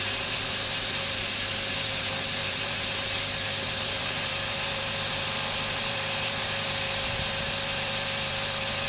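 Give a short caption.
Crickets chirping steadily, a continuous high-pitched trill that does not let up.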